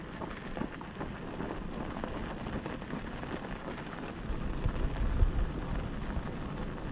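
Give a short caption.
Electric bike's tyres rolling downhill over a rough winter trail: a steady crackling hiss full of small clicks.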